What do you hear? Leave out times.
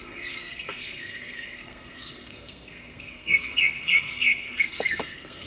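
Small birds chirping.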